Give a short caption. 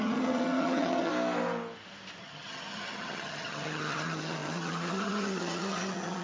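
Honda Civic hatchback race car's four-cylinder engine revving hard, its pitch climbing and dropping again and again through gear changes and lifts for corners, with tyre squeal as it slides through the bends.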